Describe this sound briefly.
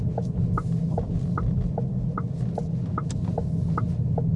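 Inside the cabin of a moving Cupra Born electric car: steady low road and tyre rumble.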